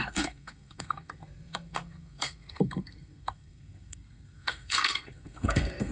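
Small plastic LEGO-style brick and tile pieces clicking and clattering as they are handled on a rug. The clicks are scattered, with a louder clatter about four and a half seconds in.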